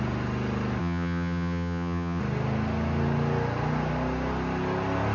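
Carbureted LT1 V8 running at full load on an engine dyno during a power pull, its revs climbing past about 3,700 rpm, heard from the control room behind the glass.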